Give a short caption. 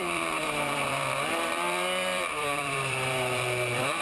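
Racing minibike's small two-stroke engine at full chat from an on-board camera, its revs climbing for long stretches and dropping sharply several times as the rider backs off for corners.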